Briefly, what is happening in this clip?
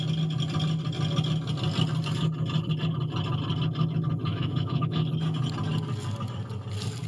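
1972 Volkswagen Super Beetle's air-cooled flat-four engine idling.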